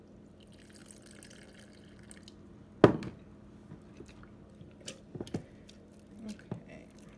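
Water poured in a short stream from a glass measuring cup into a glass mason jar of sourdough starter, then one sharp knock, the loudest sound, as the glass cup is set down. After that come small clicks and wet scraping as a silicone spatula stirs the thick starter in the jar, loosening it as the water mixes in.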